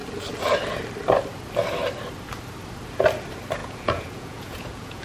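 Kitchen knife trimming fat from a partly frozen steak, with a few short taps and knocks against the cutting board.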